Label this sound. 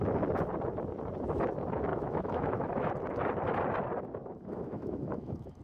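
wind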